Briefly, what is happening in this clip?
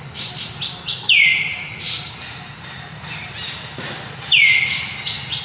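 Birds calling.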